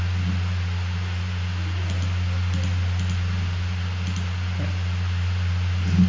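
Several quick computer mouse clicks, some in pairs, over a steady low electrical hum.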